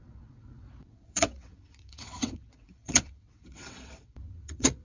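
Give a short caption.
Furniture being handled: rubbing and sharp knocks, as of a wooden dresser drawer sliding and shutting.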